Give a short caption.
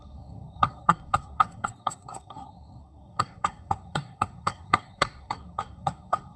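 Hatchet chopping down the side of an Osage orange stave to rough out an axe-handle blank.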